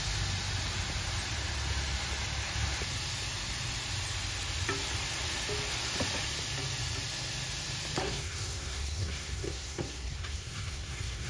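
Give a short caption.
Shredded vegetables sizzling in hot oil in a steel pan while a wooden spoon stirs them, with occasional scrapes and taps of the spoon against the pan. The sizzle is steady and loud, its level shifting abruptly a few times.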